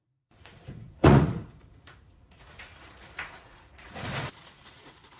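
A large cardboard box set down on the floor with a single loud hollow thunk just over a second in, followed by a few light knocks and the rustle of a clear plastic vacuum-storage bag being carried.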